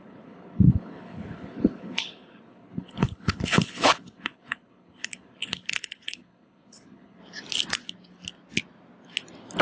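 Clicks, taps and rustling from something being handled close to the microphone: a dull thump about a second in, then a scattered run of sharp clicks and rustles, with a louder cluster near the end.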